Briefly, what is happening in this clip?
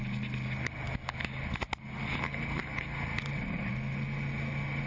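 Supercharged V8 inboard of an Eliminator Daytona speedboat running at speed, a high whine over rushing wind and water.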